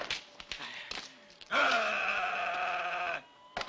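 A few short thuds of blows, then a man's long drawn-out cry held on one pitch for about a second and a half.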